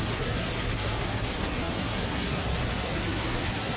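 Steady rushing of a trout stream flowing over rocks, with a low wind rumble on the microphone.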